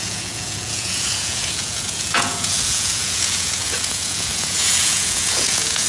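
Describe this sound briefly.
Oiled, seasoned vegetable kabobs on metal skewers sizzling steadily on a flat-top griddle on low heat, with a few light clicks as more skewers are set down on the steel plate.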